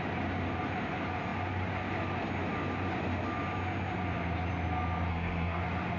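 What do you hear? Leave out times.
Heavy diesel construction machinery running, led by a Liebherr 984 crawler excavator's engine as it digs and loads a dump truck.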